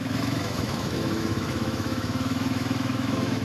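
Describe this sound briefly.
ATV (quad bike) engine running as it drives along, a steady drone with the throttle varying a little.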